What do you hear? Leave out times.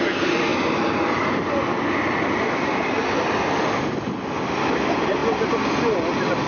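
A column of heavy military vehicles driving past on a city street, with diesel engines running.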